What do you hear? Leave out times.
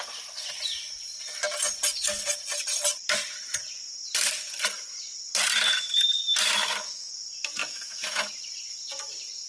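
A steady high drone of insects runs throughout.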